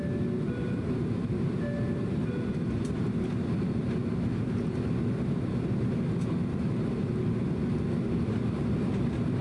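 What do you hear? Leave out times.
Steady cabin drone of a Boeing 767-300 taxiing, its engines at low taxi power, heard inside the cabin.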